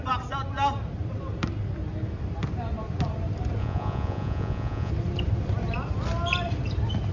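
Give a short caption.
A basketball bouncing on a hard outdoor court, a scattering of separate knocks, with distant players' voices calling out over a steady low rumble.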